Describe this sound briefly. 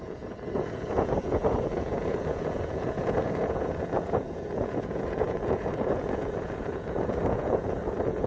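A vehicle driving along a road: a steady rumble of engine and road noise, with wind buffeting the microphone.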